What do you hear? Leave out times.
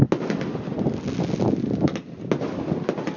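Fireworks going off: an irregular, overlapping run of sharp bangs and crackles from bursting shells.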